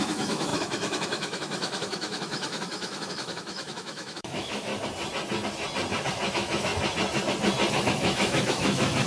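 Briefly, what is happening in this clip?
A toy train's motor whirring and its wheels rattling along plastic track.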